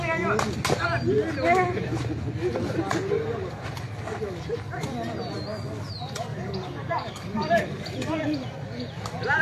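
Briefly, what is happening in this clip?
Voices of players and onlookers calling out around an outdoor sepak takraw court, with short sharp knocks of the takraw ball being kicked scattered through the rally.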